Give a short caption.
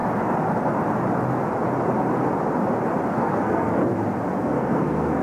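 Steady city street noise of traffic picked up by a camcorder microphone.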